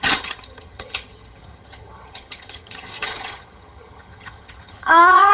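Plastic wrapping on a LOL Surprise toy ball being crinkled and torn open in short rustling spells. Near the end comes the loudest sound, a child's long drawn-out vocal sound that rises and falls in pitch.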